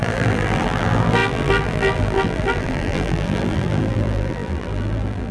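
A vehicle horn sounding five short, evenly spaced toots, about three a second, over a steady low rumble and background noise.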